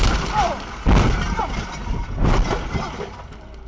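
Multi-vehicle highway car crash heard from a dashcam: a sudden loud smash with glass breaking and debris striking. Two more heavy impacts follow, about a second in and again near two and a half seconds, then it dies away.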